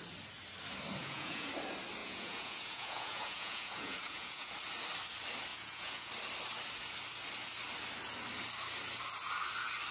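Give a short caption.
Pressure washer jet spraying water against a jet ski's hull and seat: a steady, loud hiss with a steady low hum underneath.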